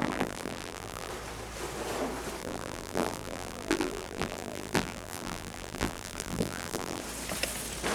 berlin, maybachufer: wochenmarkt - the city, the country & me: market day
a walk around the market, cold and snowy winter evening, market is finished, marketeers dismantle their market stalls
the city, the country & me: december 17, 2010